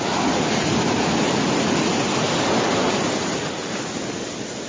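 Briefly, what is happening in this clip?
Sea surf breaking and washing up a sandy beach, a steady rushing that swells and eases.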